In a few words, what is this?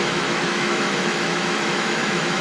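tube bender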